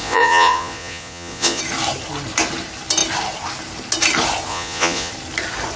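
A steel spatula stirs chopped tomatoes through a thick, sizzling sauce in a kadai, scraping and clacking against the pan in separate strokes. The sharp metal clink about half a second in rings briefly and is the loudest sound.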